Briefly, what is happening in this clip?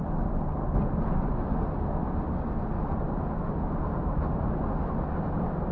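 Scania bus engine and road noise heard from the driver's seat while cruising at highway speed: a steady drone with a low, even engine hum.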